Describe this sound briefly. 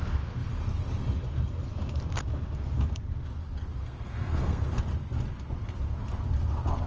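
A KTM-19 tram running, heard from inside the car.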